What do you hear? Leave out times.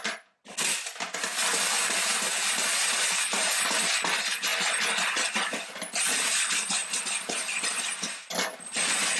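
Brass cartridge cases rattling and clinking in a hard-plastic shell sorter tray shaken inside a five-gallon bucket, so that the smaller cases fall through its grooves. Scattered clinks come first.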